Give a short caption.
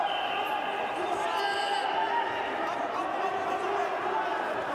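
Unintelligible voices calling and shouting throughout, echoing in a large hall, over a Greco-Roman wrestling bout on the mat, with a few dull thuds of bodies hitting the mat and a couple of brief high squeals.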